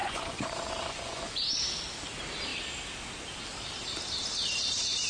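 Hooked trout splashing and thrashing at the stream's surface while being played on a fly rod, with a short splash about one and a half seconds in and a building hiss near the end.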